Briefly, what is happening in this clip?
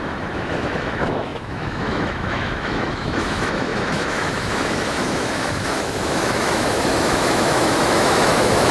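Air rushing over the onboard camera of an RC model plane in flight.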